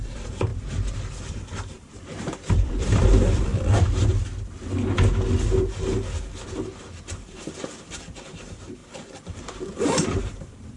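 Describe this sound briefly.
Handling of a Maxpedition Proteus Versipack nylon waist pack: fabric and webbing straps rustling and rubbing, with scattered clicks and knocks from its hardware against the wooden workbench.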